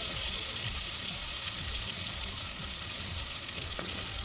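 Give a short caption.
Flour-coated chicken skin deep-frying in a pot of hot oil.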